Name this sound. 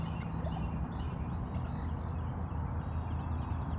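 traffic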